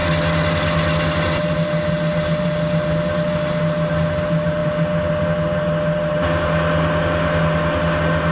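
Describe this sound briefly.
Metal lathe running at low speed, a four-jaw chuck spinning a casting while the tool faces it off: a steady low hum of motor and gears with a steady whine, over the even scrape of the cut.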